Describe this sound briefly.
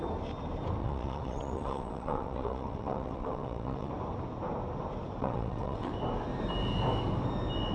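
Brescia Metro train pulling into the underground station: its electric motor whine falls in pitch as it brakes, with a brief high squeal.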